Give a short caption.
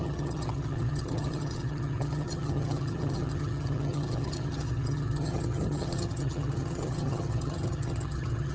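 TVS Raider 125 motorcycle's single-cylinder engine running at a steady cruise along a rough, stony dirt track, with scattered rattles and clatter from the bumps.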